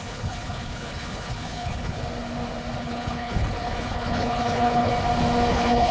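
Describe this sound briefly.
Pacific National diesel locomotives hauling a coal train approach and pass, their engine drone growing steadily louder over the low rumble of the wagons on the track.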